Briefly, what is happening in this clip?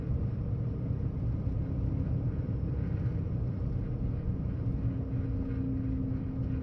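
Kenworth W990 truck's diesel engine running steadily at low road speed, heard from inside the cab with tyre and road noise.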